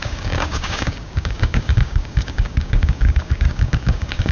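Fingertips and nails tapping quickly and irregularly on the lid of an Acer Aspire 3 laptop close to the microphone, giving several light clicks a second with soft low thumps.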